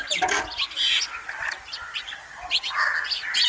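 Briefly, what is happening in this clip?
Birds calling.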